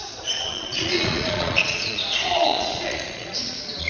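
Live basketball game in a gym: the ball bouncing, short high sneaker squeaks on the court floor, and players' voices calling out.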